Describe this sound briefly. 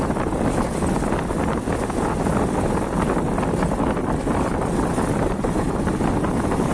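A motorcycle under way, mostly heard as steady wind rushing and buffeting over the microphone, with the bike's engine and tyre noise blended underneath.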